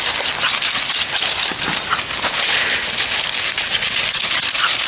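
Irregular crunching and rustling of dry fallen leaves and grass underfoot as small dogs run about, with a faint short whine or two.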